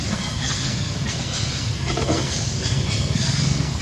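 A steady low motor hum, with faint short high squeals from a baby long-tailed macaque over it and a brief louder burst about two seconds in.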